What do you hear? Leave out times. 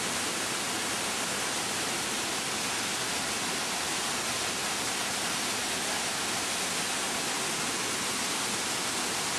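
Waterfall pouring onto rocks.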